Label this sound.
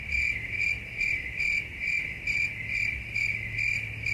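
chirping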